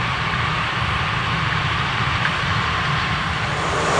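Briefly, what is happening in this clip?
CAT Challenger MT875E rubber-tracked tractor's diesel engine working steadily under load as it pulls a wide tillage cultivator through the soil, with a rattle from the tracks and implement.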